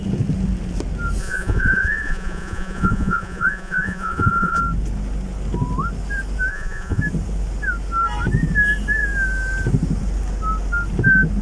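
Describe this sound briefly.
A person whistling a wandering tune in short, wavering high notes, over the steady low rumble of a car driving.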